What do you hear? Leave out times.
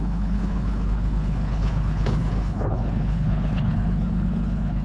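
Pickup truck's engine idling steadily.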